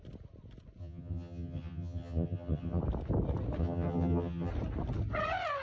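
A vehicle engine running hard under load, with wind on the microphone, rising in level through the middle seconds. Near the end comes a short, wavering, high-pitched cry.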